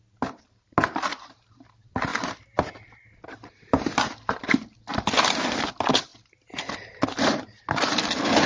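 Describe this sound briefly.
A hand tool scraping and stirring a gritty paste in a bucket.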